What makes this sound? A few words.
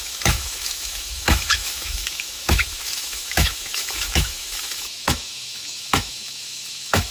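chopping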